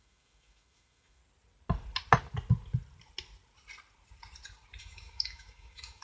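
Cardstock layers and craft supplies handled on a craft mat. A quick cluster of sharp clicks and taps comes about two seconds in, then lighter tapping and paper rustling as a layer is placed and pressed down.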